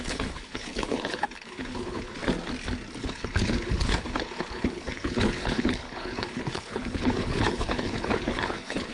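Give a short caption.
Santa Cruz Bronson enduro mountain bike descending a rocky dirt trail: tyres crunching over loose stones, with frequent sharp knocks and rattles from the bike as it hits rocks.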